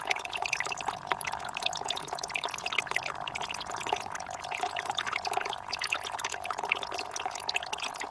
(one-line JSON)
{"title": "Source-Seine, France - Seine spring", "date": "2017-07-29 15:45:00", "description": "The Seine river is 777,6 km long. This is here the sound of the countless streamlets which nourish the river. Here the water gushes from a so small hole that it makes sounds like fittings encountering serious problems !", "latitude": "47.50", "longitude": "4.71", "altitude": "429", "timezone": "Europe/Paris"}